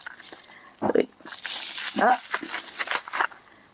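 Tissue paper crinkling and rustling as it is pulled out of a miniature toy purse, starting about a second in and stopping a little after three seconds.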